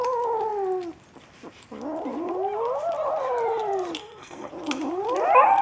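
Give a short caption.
Bengal kittens yowling over raw meat while they eat. There are long, drawn-out calls that rise and fall in pitch, several overlapping.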